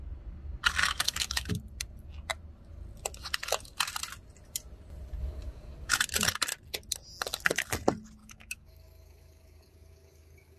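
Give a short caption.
A car tyre rolling over a row of small toy buses and crushing them: a long run of sharp cracks and snaps, some single and some in quick clusters, over a low rumble.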